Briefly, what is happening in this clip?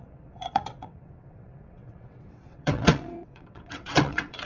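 Dial-operated microwave oven: a plastic container set inside and the door handled with sharp clicks and knocks.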